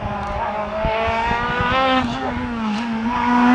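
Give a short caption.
Renault Clio Maxi rally car's 2.0-litre four-cylinder engine at high revs.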